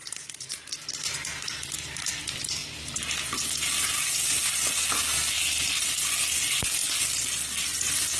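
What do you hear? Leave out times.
Cumin seeds and a bay leaf sizzling in hot ghee in a pan while being stirred with a spatula, with a few sharp clicks; this is the whole-spice tempering frying.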